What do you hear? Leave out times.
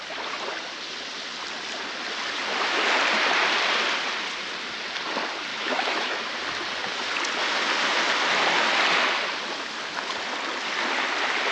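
Baltic Sea waves breaking and washing on the beach.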